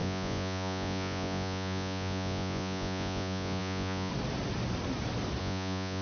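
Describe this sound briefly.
Waterfall pouring: a steady, loud rush of water.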